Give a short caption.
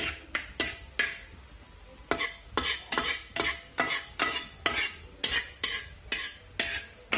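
Onions being stirred in a frying pan as they sauté. The utensil scrapes and knocks against the pan in quick, irregular strokes.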